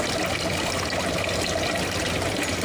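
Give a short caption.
Garden pond fountain: water splashing steadily from a spout into a basin and trickling over rocks into the pond.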